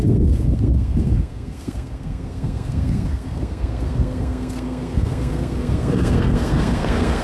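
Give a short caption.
Wind buffeting a phone's microphone: a low rumbling noise that swells and fades in gusts.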